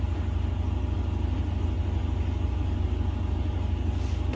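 Steady low hum, with two short, soft noises near the end.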